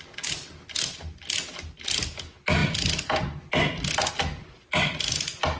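Ratchet wrench clicking in short repeated strokes, about two a second, as it tightens the front band adjuster screw of a Mopar 904 automatic transmission.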